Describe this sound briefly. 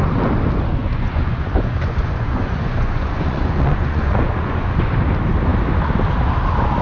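Steady wind buffeting the microphone, a dense low rumble.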